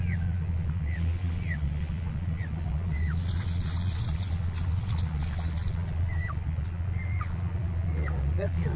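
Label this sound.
birds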